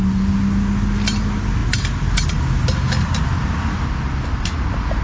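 Aluminium Trangia cook-set pans and lids clinking as they are handled and stacked on the stove, about a dozen light metal clinks, over the steady rumble of passing road traffic.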